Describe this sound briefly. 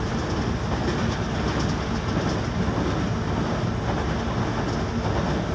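Passenger train heard from inside the locomotive cab while running.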